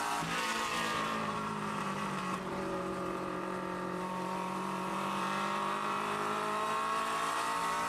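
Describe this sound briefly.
Mustang notchback ministock race car's engine heard from inside the cockpit, running hard at high revs.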